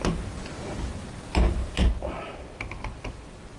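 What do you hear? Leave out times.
Click-type torque wrench, set to 28, breaking over as it reaches torque on a Triumph T120 connecting-rod big-end cap nut.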